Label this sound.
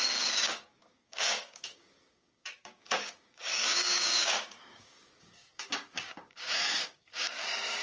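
cordless drill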